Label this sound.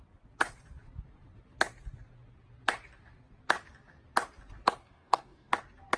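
percussive hits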